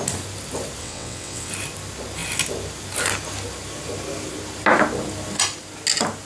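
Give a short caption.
A knife clicking and tapping against a plastic cutting board and wet fish being handled while a flatfish is filleted: about a dozen scattered short clicks and soft knocks.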